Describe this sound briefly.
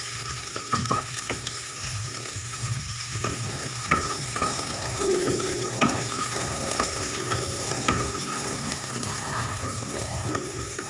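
Sliced shallots, garlic and red pepper sizzling in a nonstick wok, stirred with a wooden spoon that clicks and scrapes against the pan.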